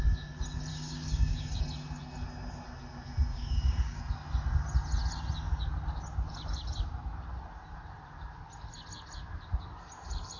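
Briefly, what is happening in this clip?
Birds chirping in short repeated bursts over a low wind rumble on the microphone.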